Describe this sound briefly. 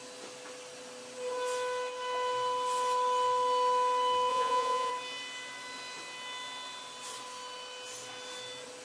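CNC router spindle whining at a steady high pitch as its cutter carves a solid wood door panel.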